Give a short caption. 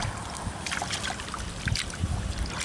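Hands splashing and sloshing through shallow muddy water while groping in the mud for fish, in scattered short splashes.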